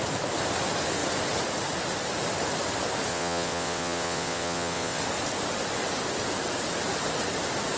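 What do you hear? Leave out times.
Heavy rain falling at night.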